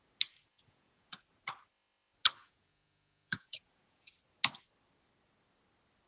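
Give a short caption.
Computer keyboard keys tapped while a web address is typed.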